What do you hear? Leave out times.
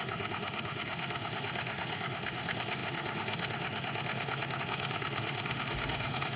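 Small model Stirling engine running on its own heat, its piston and crank linkage making a rapid, even mechanical clatter.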